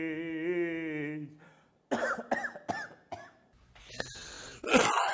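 A man's voice held on one long wavering note for about a second and a half, then a few short sharp clicks, then a harsh, raspy cough near the end.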